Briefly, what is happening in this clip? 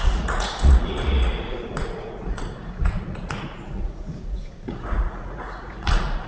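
Table tennis ball being hit back and forth with rubber paddles and bouncing on the table, giving a long run of sharp ticks over two rallies with short pauses between points.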